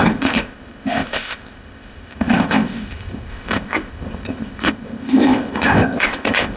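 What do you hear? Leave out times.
Scattered clicks and knocks of the ash vacuum being handled.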